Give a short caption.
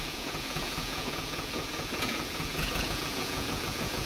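Swaraj 724 XM Orchard tractor's two-cylinder diesel engine running steadily while it powers the hydraulic tipping trolley.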